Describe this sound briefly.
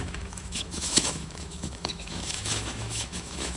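Black nylon camera bag handled and turned over by hand: the fabric rustles and crinkles in uneven bursts.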